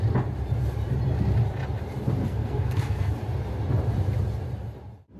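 Passenger train running: a steady low rumble of the wheels on the track, heard from inside a compartment car. It drops out abruptly for a moment near the end.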